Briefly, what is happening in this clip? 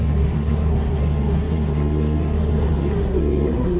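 Polaris RZR side-by-side's twin-cylinder engine running steadily at trail speed, heard on board.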